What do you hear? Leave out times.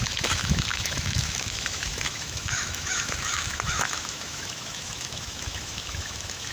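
Shallow runoff water trickling along a gravel road's edge.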